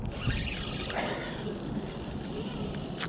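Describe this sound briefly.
Fishing reel's drag clicking as a hooked salmon runs and pulls line off, over a steady low rumble.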